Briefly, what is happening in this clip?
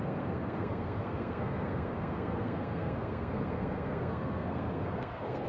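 Loud, steady rush of a river cascade pouring through a narrow sandstone slot canyon.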